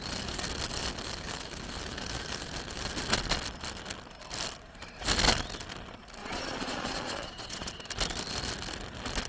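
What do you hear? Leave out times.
Onboard sound of a racing RC car, heard from a camera mounted on it: motor and drivetrain whine rising in pitch each time it accelerates, over a steady rattle and hiss of tyres and chassis on the floor. Sharp knocks come throughout.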